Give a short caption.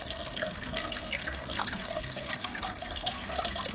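Aquarium water trickling and bubbling steadily, with small splashes and a steady wavering hum underneath.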